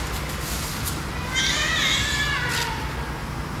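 An aikido partner being thrown and pinned face down on the mat. There is a knock near the start, then a high squeak lasting about a second midway that falls in pitch, with another knock as it ends.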